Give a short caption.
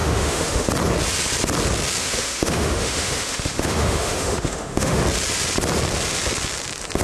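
Iskra Bajka SFC42 compound firework cake firing.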